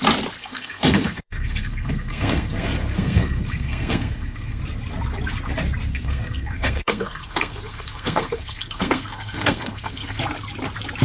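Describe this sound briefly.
Water splashing and dripping in irregular small bursts.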